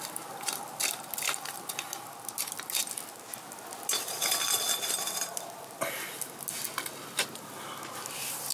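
Metal utensils clicking and knocking against cookware in a series of irregular clinks. The loudest is a sharp metallic clink about three and a half seconds in that rings briefly.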